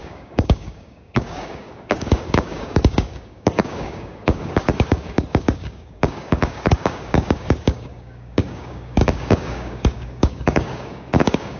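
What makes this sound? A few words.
firecrackers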